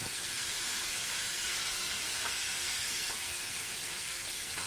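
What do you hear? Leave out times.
Cornstarch-coated chicken pieces deep-frying in a saucepan of hot oil, a steady sizzle as they finish browning.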